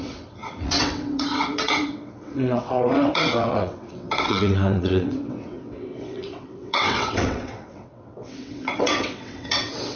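Spoons and forks clinking and scraping against ceramic plates and bowls during a meal, with irregular sharp clicks and knocks.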